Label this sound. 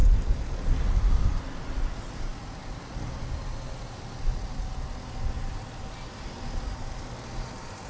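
car hood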